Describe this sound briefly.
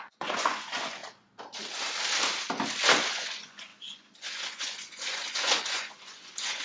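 Packaging being handled and opened: irregular crinkling and rustling, with sharp clicks and knocks.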